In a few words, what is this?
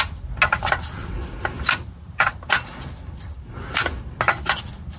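clutch alignment tool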